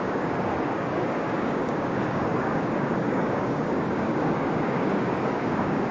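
Ocean surf breaking in big white waves, a steady rushing noise with no lulls.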